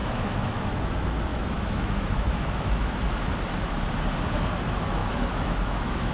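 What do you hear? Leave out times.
Steady city street noise: traffic running on a wet road, a low rumble under a hiss that holds evenly throughout.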